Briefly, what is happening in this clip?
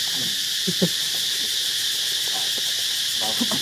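A steady, high insect drone fills the background without a break.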